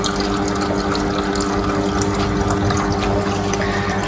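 Desktop filament extrusion line running, its puller and winder motors giving a steady hum of a few held tones over an even hiss.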